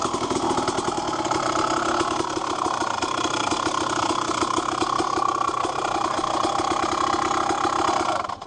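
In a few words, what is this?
motorcycle engine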